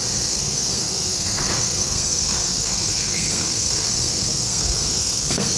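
Steady high-pitched insect chorus, with a single sharp knock near the end.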